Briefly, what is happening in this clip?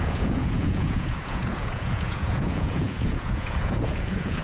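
Wind buffeting the camera microphone: a gusty low rumble that rises and falls.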